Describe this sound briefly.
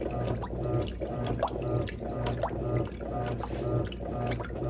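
Electrolux Turbo Economia 8.5 kg top-loading washing machine agitating its load in water: motor hum and water sloshing in an even, repeating back-and-forth rhythm, with small splashes and drips.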